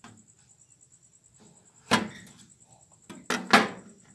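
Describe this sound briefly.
Long kitchen knife cutting through a slab of homemade chocolate and knocking on a plastic cutting board. There are several sharp knocks.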